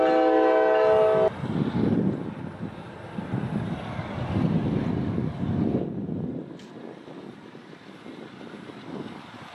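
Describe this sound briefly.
Diesel locomotive's multi-chime air horn sounding long, long, short, long, the standard grade-crossing signal, over the rumble of the locomotive passing close by. After the last blast only the engine and wheel rumble remains.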